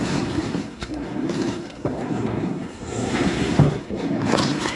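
Tissue paper rustling and crinkling as a packed box is unpacked by hand, with a couple of light knocks, over a faint steady hum.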